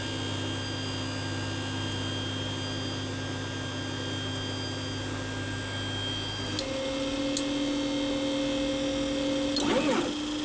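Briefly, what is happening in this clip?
Anet A8 3D printer homing all axes: its stepper motors give a faint, steady humming whine as the print head and bed travel.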